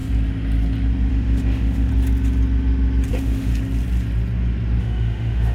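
An engine running steadily with a low, even hum, and a few faint ticks over it.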